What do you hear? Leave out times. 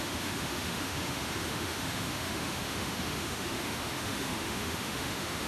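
Whitewater at Nooksack Falls cascading over boulders into a pool: a steady, loud rushing of falling water.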